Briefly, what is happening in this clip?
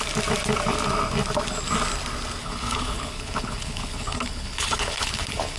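Sharp twig snaps and light rustling in dry swamp brush.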